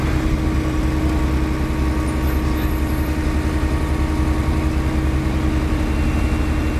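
Heavy diesel machinery engines running steadily: a constant low drone with a steady whine on top.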